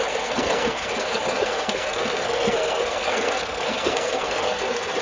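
Belt-driven rag-shredding machine running, tearing old cloth into fibre for mattress and quilt stuffing: a steady mechanical hum with a fast, irregular clatter.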